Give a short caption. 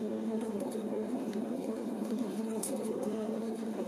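A steady low hum runs throughout, with faint squishing and a few small clicks as a lime is squeezed by hand over a plastic container of avocado.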